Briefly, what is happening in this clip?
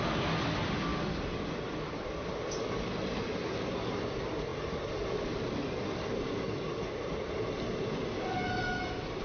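Two trains passing each other at speed: the steady loud rush and rumble of an electric locomotive and its passenger coaches running by on the adjacent track, mixed with the wheel noise of the train being ridden.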